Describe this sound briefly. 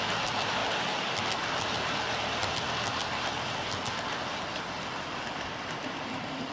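OO-gauge model freight train of bogie hopper wagons running along the track: a steady rolling hiss of small wheels on rail with quick clicks over the rail joints.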